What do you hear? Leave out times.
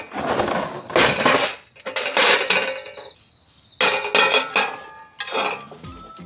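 Repeated clinks and clatters of camp cooking gear being handled: an Iwatani cassette gas stove lifted out of its plastic carry case and a black griddle pan set on its burner.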